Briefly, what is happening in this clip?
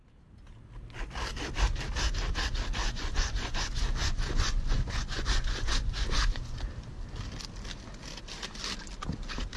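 Hand pruning saw cutting through palm wood in fast back-and-forth strokes.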